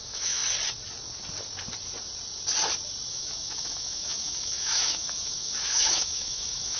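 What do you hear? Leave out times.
Steady high buzzing of insects, with a handful of short swishing, rustling strokes over it as a sheet of paper is handled and sliced with a big knife to test its edge.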